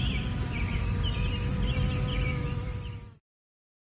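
Bumblebee buzzing in a steady hum, cutting off suddenly a little over three seconds in.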